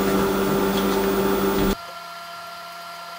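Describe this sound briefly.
MakerBot Replicator 2 3D printer humming steadily with an electrical tone while it holds the extruder over the build plate.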